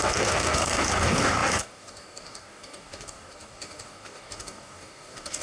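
Ford Model T four-cylinder petrol engine of a small narrow-gauge locomotive running with a fast, even clatter. About one and a half seconds in, the sound drops abruptly to a much quieter background with faint scattered ticks.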